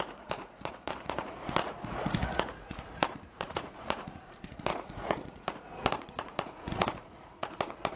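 Fireworks display: aerial shells bursting in a quick, uneven run of sharp bangs and crackles, several a second.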